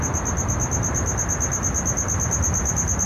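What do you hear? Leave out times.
A cricket chirping in a fast, steady trill of rapid pulses, over a low background hiss.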